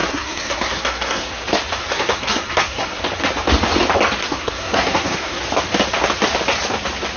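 Irregular light taps and rustles: footsteps on wet, leaf-strewn ground, with slow rain dripping onto the canvas wall tent.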